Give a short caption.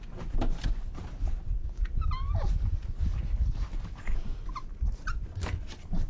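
Boston Terrier puppies whining and yipping in short calls scattered through the play, several falling in pitch, over rustling and bumping of bedding.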